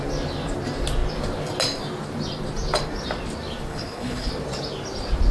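Metal teaspoon clinking against a small aluminium sugar tin and an enamel mug as sugar is spooned in and stirred: a few sharp clinks, the loudest about one and a half seconds in. Birds chirp in the background, and a low rumble rises near the end.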